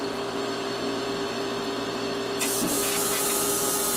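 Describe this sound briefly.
Steady hum of a room heater running, made of several held tones.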